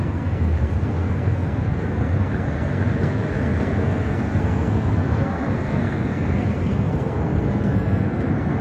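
Steady city street traffic noise, a continuous low rumble of vehicles on the road.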